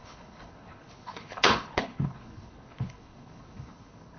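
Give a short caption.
Footsteps and handling noises of a person moving about a small room.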